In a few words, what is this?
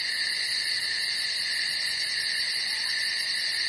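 insects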